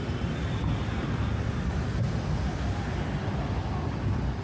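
Steady outdoor traffic rumble and street noise, with a couple of light knocks about one and two seconds in.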